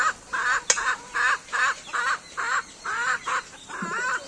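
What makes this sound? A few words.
chicken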